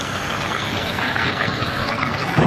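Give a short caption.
A motor vehicle engine running behind a steady hiss.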